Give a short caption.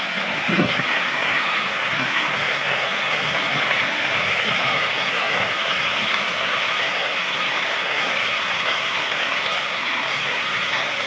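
A fire engine's diesel idling steadily, with a few brief knocks.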